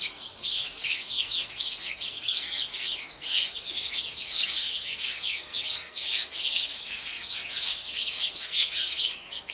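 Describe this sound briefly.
Songbirds singing and chirping: a dense, continuous chatter of quick high notes with no pauses.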